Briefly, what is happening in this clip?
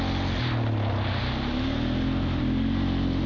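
Four-wheeler engine running at a steady cruising speed, with wind rushing over the microphone.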